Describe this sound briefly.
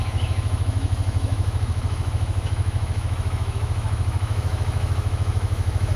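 An engine running steadily, heard as a low, rapid, even pulsing.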